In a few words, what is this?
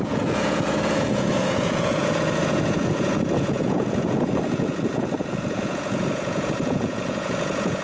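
tractor engine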